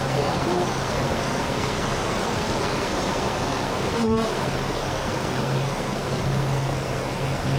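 Honeybees from an opened hive buzzing steadily.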